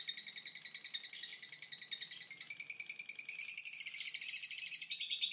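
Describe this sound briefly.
Lovebird singing its ngekek: a long, high-pitched chattering trill of rapid repeated notes that runs on almost without a break, changing pitch or pausing only briefly a few times.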